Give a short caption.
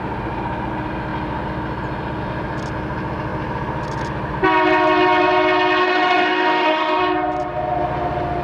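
Distant CN freight train led by three EMD SD75I diesel locomotives, with a steady low rumble as it approaches.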